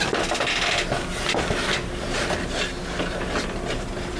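Cardboard model kit box being picked up and handled: a sharp knock about a third of a second in with a brief scraping rustle, a second knock at about a second and a half, then faint light ticks.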